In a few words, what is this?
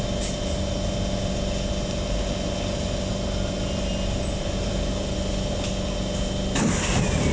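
train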